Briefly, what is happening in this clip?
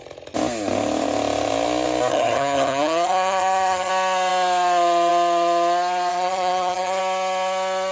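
Stihl chainsaw idling.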